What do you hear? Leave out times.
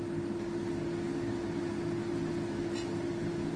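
A metal spatula stirring curry in a steel wok, clinking against the pan a few times, over a steady background hum.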